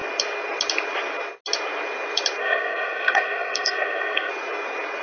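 Computer mouse clicking: about a dozen sharp single clicks, several in quick pairs, as a 3D-modelling command is worked through. Under them is a faint steady microphone hiss with a thin high tone.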